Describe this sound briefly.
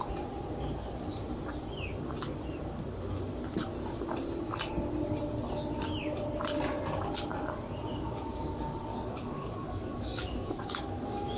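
Eating by hand: chewing with wet mouth clicks and lip smacks over a mouthful of rice and egg curry, with fingers squishing rice into gravy on the plate.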